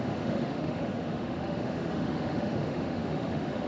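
Steady drone of engine and airflow noise inside a passenger jet's cabin in flight, heard from a window seat.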